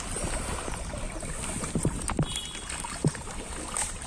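Water sloshing and splashing around a crowd of mugger crocodiles in a river, over a low rumble. Two short thumps come about two and a half and three and a quarter seconds in; the first is the loudest.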